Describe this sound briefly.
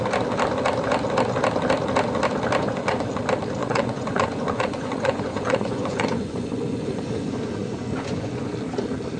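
Four-cylinder model live steam engine running with a rapid, even mechanical beat.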